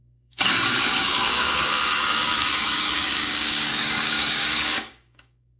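Two cordless impact drivers, a DeWalt DCF840 and a Milwaukee M18 Fuel Gen 3 (2853), hammering together as they drive long screws into stacked lumber. They start under half a second in, run loud and steady for about four and a half seconds, and stop together, followed by a faint click.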